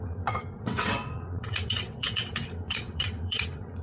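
Wire whisk and ceramic cup clinking against a ceramic mixing bowl: a ringing clink about a second in, then a quick run of sharp clicks.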